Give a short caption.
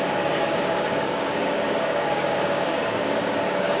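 Kubota MZ755 tractor's diesel engine running steadily under way, heard from inside the closed cab as an even, loud drone.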